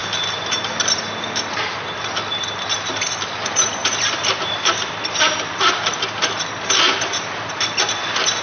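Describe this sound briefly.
Rapid, irregular metallic clicks and knocks from rail-lowering work with a truck-mounted crane, over a steady high-pitched whine.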